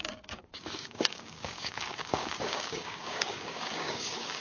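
A foil sauce packet emptied into a Jjapaghetti cup noodle near the start, then chopsticks stirring the noodles and sauce in hot water: a steady wet rustle with scattered small clicks against the paper cup.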